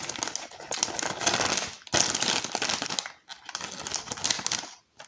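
Thin plastic cookie packaging crinkling as it is handled, a dense run of crackling rustles for about three seconds, then quieter, scattered crinkles and clicks.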